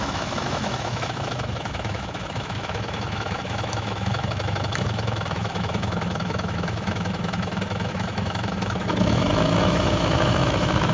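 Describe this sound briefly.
Mariner 9.9 hp two-stroke outboard running in a test tank, its propeller churning the water.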